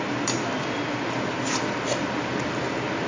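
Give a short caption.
Light handling noises of foam craft materials and masking tape: a few short, soft clicks and rustles over a steady room hiss.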